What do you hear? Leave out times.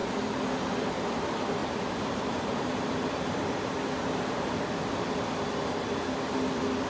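ASL-RT8 ride-on concrete floor grinder running under load as it grinds a concrete floor: a steady motor hum with two constant tones over a rough grinding hiss.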